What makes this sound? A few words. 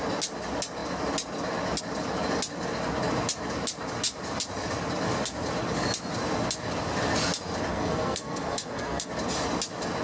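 train wheels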